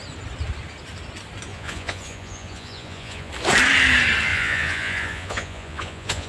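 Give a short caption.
A snakehead striking at a frog bait on the pond surface.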